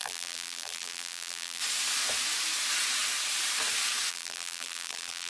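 Ground beef sizzling as it browns in a frying pan, with the scraping of a plastic meat masher breaking it up and a few sharp knocks of the masher against the pan.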